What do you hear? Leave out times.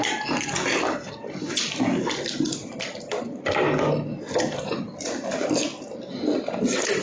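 Close-miked eating of fried chicken and spaghetti: chewing with many small crisp crackles and wet mouth sounds, and forks and spoons scraping and clinking on the food containers.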